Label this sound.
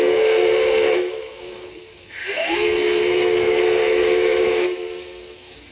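steam whistle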